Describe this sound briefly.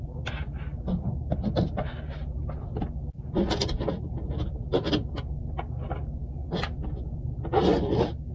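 Cardboard jigsaw puzzle pieces being handled: short, irregular scrapes and rustles as pieces slide across the table and are pressed into place, over a steady low hum.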